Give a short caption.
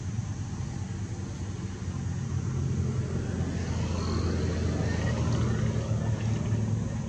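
Steady low rumbling outdoor background noise with no clear single source, heaviest in the bass.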